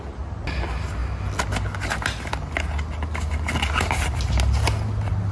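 Cardboard box of braided fishing line opened by hand: crackling and sharp clicks of the flaps and packaging, with one loud snap about two seconds in.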